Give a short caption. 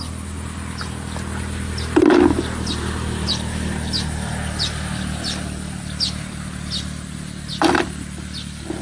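Hands splashing and groping in shallow muddy water while feeling for fish.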